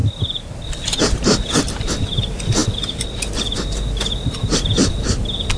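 A cricket chirping steadily, about two short high chirps a second, over irregular sharp clicks and knocks and a low rumble.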